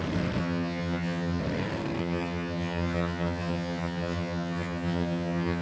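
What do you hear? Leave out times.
Several motocross bikes' engines running on the dirt track, blending into one loud, steady engine drone.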